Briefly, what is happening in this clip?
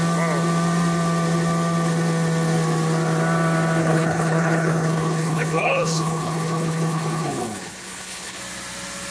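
Toyota Previa SC14 supercharger, belt-driven off an idling Subaru FB25 flat-four, whining steadily while its electromagnetic clutch is engaged.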